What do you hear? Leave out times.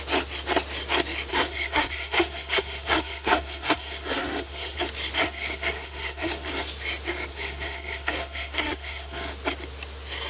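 The carbon-steel blade of a large chopper knife shaves a stick of fatwood, scraping off curls in short repeated push strokes.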